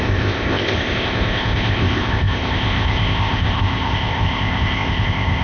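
Busan Metro Line 4 rubber-tyred automated train (Woojin-built set) running slowly past close by as it enters the station. There is a steady low rumble under a whine of several held tones that grows stronger in the second half, with a single sharp click about half a second in.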